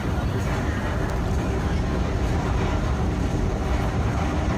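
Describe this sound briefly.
Underground metro station ambience: a steady low rumble with people talking and moving around.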